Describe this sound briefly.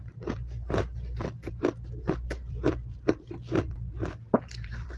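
Close-miked crunching and chewing of refrozen powdery matcha ice.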